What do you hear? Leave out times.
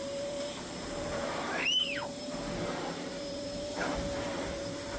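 Canister vacuum cleaner running steadily with a constant motor whine while its nozzle is worked over a thick rug.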